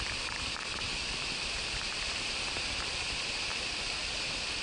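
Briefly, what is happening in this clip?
Steady rain hiss with many raindrops pattering on the camera, over the rush of a swollen, fast-flowing river.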